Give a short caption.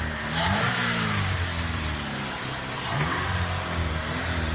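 GM 2.2 L L61 Ecotec inline-four engine blipped over and over with its air intake removed, so the open induction is heard.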